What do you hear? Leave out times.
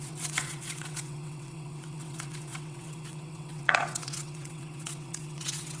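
Kitchen knife slicing an onion on a wooden cutting board, the blade knocking the board at irregular intervals, over a steady low hum.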